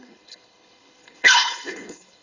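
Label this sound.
dog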